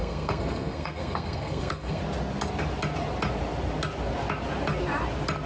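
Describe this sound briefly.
Heavy cleaver chopping through a country chicken's meat and bone onto a wooden chopping block.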